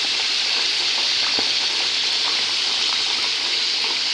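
Samosas deep-frying in hot oil in a steel pot: a steady sizzling hiss with small scattered crackles. The pastry is still raw, early in the fry.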